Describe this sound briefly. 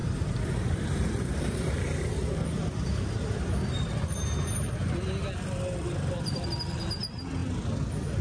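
Busy city street traffic: motorcycles and cars running close by with a steady low rumble, a few short high-pitched toots or whistles, and people talking in the background.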